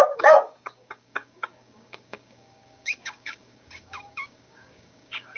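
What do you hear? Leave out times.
Boglen Terrier (Beagle–Boston Terrier mix) barking.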